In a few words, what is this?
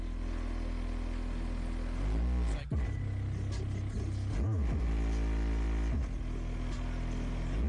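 subwoofer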